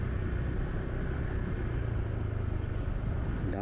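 Steady low rumble of wind on the microphone and road noise from a moving motorbike. A voice begins near the end.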